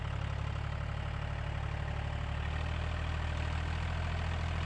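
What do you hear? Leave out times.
Farm tractor engine running steadily while it pulls a laser land leveler across a tilled field.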